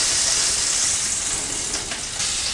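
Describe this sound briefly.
Cod and red pepper kebab sizzling in butter in a ridged grill pan.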